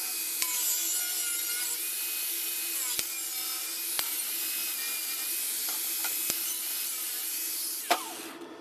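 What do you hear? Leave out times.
An angle grinder grinds the welded steel body of a rocket stove.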